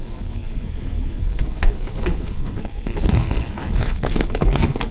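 A folded paper leaflet of toy advertisements being handled and unfolded: rustling and crackling paper, the crackles coming thicker from about three seconds in.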